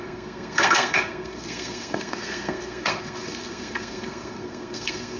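A rubber spatula scraping and knocking against a stainless steel mixing bowl while folding egg whites into a thick chocolate mousse mixture. The loudest strokes come in a quick cluster about a second in and once more about three seconds in, with a few fainter scrapes between, over a steady low hum.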